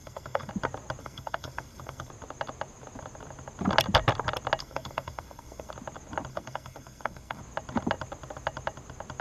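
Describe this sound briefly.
Steady chirring of insects in the background.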